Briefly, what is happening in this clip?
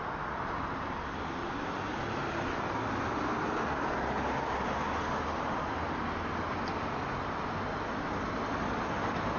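City street traffic: cars driving past.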